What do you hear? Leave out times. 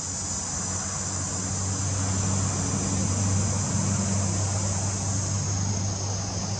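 Steady high-pitched chorus of insects buzzing continuously.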